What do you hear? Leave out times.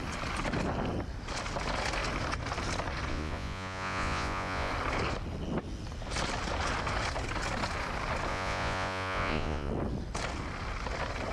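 Wind rushing over the microphone of a mountain bike on a fast downhill run, with the tyres rolling over a dirt trail and the bike rattling. The noise dips briefly several times.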